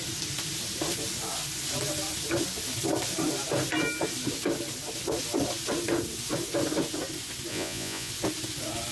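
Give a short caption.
Ground meat, onion and garlic sizzling in a wok while a wooden spatula stirs it, with frequent irregular knocks and scrapes of the spatula against the pan. The meat is being browned until cooked.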